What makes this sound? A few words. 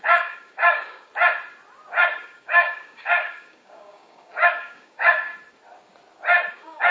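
dog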